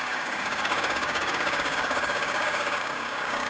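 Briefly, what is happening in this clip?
Milling machine cutting a metal block with a large milling cutter: a loud, steady grinding cut.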